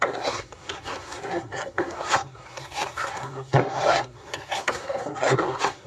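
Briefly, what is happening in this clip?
Long metal stirrer scraping and rubbing against the inside of a large metal cooking pot as chicken and masala are stirred, in irregular scraping strokes over a low steady hum.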